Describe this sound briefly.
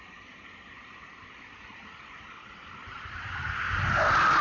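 Amtrak passenger train approaching on the main line.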